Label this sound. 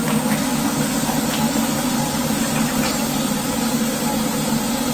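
water tap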